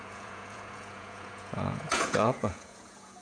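Pioneer RT-1020H three-motor reel-to-reel tape deck spooling tape in fast wind, a steady, quiet, smooth whir. A sharp click comes about two seconds in, and the whir then drops away.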